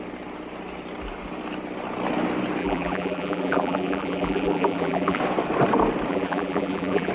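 Motorboat engine running with a steady hum, with wind and water noise; the sound grows louder about two seconds in.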